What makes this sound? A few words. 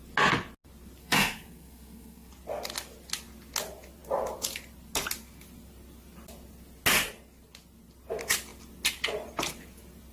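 kitchen knife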